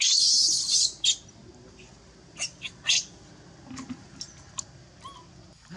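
Baby macaque screaming: a loud, shrill scream lasting most of a second near the start, followed by several short high squeals.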